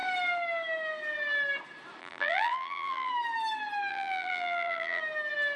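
Police siren sounding two sweeps, each rising quickly and then falling slowly, with a short break about one and a half seconds in; the second sweep climbs higher and lasts longer.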